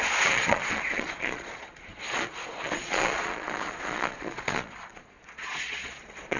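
A large sheet of cardboard packaging is handled and dragged, rustling and scraping irregularly, with a few sharp knocks.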